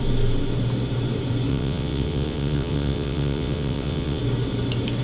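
Room tone: a steady low hum with a few faint clicks from computer mouse or keyboard use while a web browser is worked.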